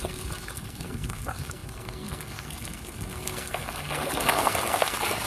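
Water splashing and trickling as a dense shoal of fish churns the surface of a pond, with a busy patter of small splashes. It grows louder about four seconds in.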